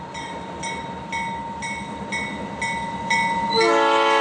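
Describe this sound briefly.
Freight train of loaded oil tank cars led by CN diesel locomotives.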